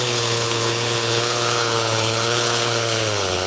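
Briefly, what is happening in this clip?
Vintage Homelite XL-12 two-stroke chainsaw cutting through oak logs at full throttle, its engine pitch sagging as the chain loads up in the wood.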